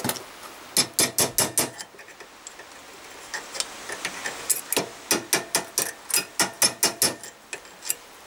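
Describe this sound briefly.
Steel hammer blows on the steel rear suspension arm of a 1954 Panhard Dyna Junior, driving out its stuck inner needle-bearing race from behind.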